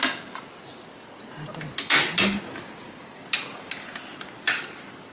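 A series of sharp, irregular clicks and knocks, about nine in all, the loudest a quick cluster about one and a half seconds in.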